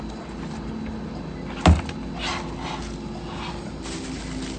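Replica M50 gas mask being handled: a single sharp knock about two seconds in, followed by softer rubbing and rustling as it is turned over.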